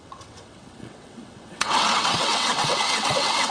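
Ford 2.0 Duratec four-cylinder engine being cranked over without running for a compression test: a loud steady whir and rush of air starts about two seconds in, with a low thump about twice a second from each compression stroke in the tested cylinder.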